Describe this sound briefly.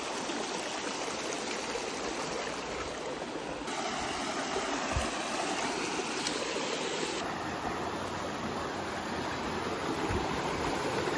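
Shallow rocky river rushing and rippling over stones in a steady wash of water noise.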